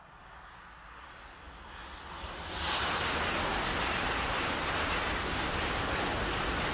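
Shinkansen bullet train passing at high speed. A rushing noise swells over about three seconds, stays loud and even for about five seconds as the train goes by, then falls away near the end.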